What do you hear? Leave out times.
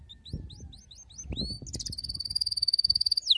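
Canary singing.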